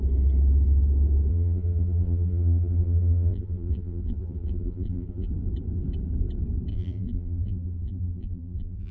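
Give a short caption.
A car driving, heard as a steady low road rumble.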